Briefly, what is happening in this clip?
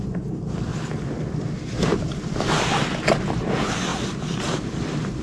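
Metal pliers clicking and scraping as a jighead hook is worked free from a flounder's mouth, with rustling of gloves and jacket, over a steady low rumble.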